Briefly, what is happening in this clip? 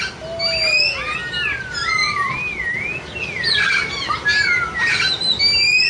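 Chorus of several birds chirping and whistling, their calls overlapping without a break, with a lower, short falling call now and then.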